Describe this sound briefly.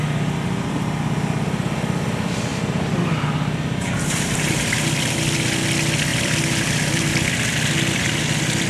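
A water transfer pump running steadily, pushing fresh water through a hose into an agricultural spray drone's tank.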